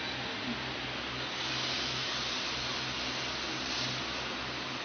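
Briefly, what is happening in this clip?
Pork pieces sizzling on the hot grill plate of an electric griller.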